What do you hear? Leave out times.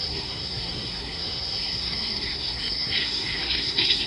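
Steady high-pitched drone of an insect chorus.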